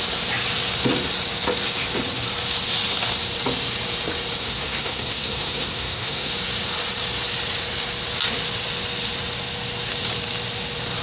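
Steaks and shrimp sizzling on a grill grate over hot coals, a steady hiss with a few faint clicks; the sharpest click comes about eight seconds in.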